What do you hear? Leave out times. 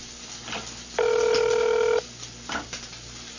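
Phone-call ringback tone heard over a mobile phone's speaker.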